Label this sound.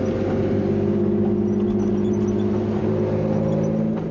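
car engine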